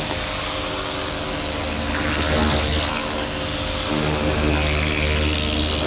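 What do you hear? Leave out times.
Pressure washer running, its motor humming with a hiss of water spray as the jet blasts the fibreglass deck.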